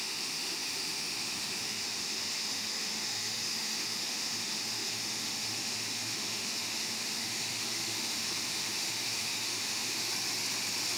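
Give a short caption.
Several Rolls-Royce Merlin V12 aero engines on ground test stands running together with their propellers turning.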